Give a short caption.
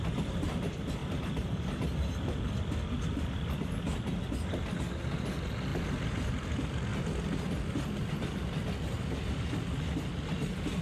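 Container freight train's wagons rolling past: a steady rumble of wheels on rail with many small clicks as they cross joints and points.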